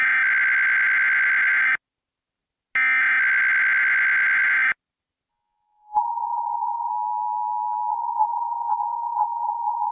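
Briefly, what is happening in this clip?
Emergency Alert System tones for a Required Monthly Test.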